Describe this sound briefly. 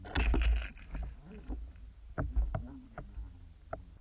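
Underwater sound picked up through an action camera's housing.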